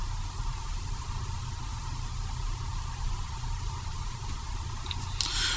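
Steady low hum with a faint even hiss: the background noise of the recording. A brief faint rustle comes near the end.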